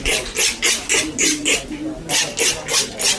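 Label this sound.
spray bottle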